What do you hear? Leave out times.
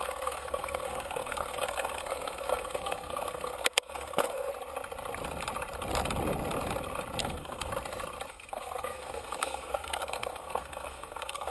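Mountain bike rolling fast down a dirt trail: a steady rush of tyre noise and wind over the handlebar-mounted microphone, with a couple of sharp clatters from bumps.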